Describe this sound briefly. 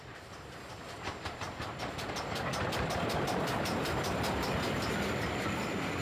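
GWR 5205-class 2-8-0 tank steam locomotive passing under steam, with a fast, even run of exhaust beats loudest as the engine goes by. Its passenger coaches follow, rumbling and clicking over the rail joints.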